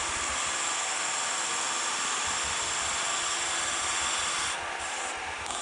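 Metal lathe running steadily while a boring bar cuts a large bore in an aluminium block, a continuous machining hiss and whir. The high part of the hiss drops out briefly twice near the end.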